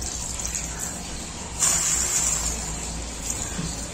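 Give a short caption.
Thin plastic bag crinkling as rice is shaken out of it.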